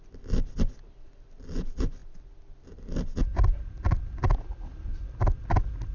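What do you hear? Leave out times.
Felting needle stabbing repeatedly through wool into a felting mat while a small ball of black wool is tacked on as a pupil. It makes a run of short, soft thumps.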